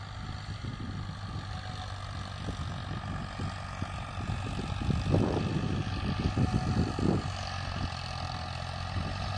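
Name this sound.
tractor engine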